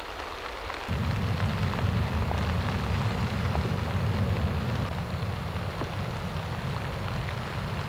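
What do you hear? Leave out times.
Steady rain hiss.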